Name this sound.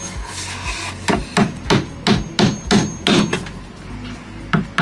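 hammer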